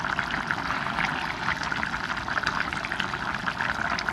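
Chicken and bottle gourd curry boiling in an open pot, a steady bubbling with many small pops, as the gravy is cooked down.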